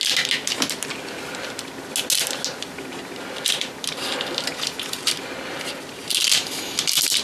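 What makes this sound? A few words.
split loom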